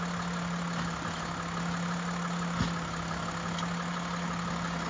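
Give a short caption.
Mack LEU refuse truck's diesel engine idling steadily, with a handful of sharp clunks as green recycling bins are knocked and emptied into the GS Products recycling body's hopper.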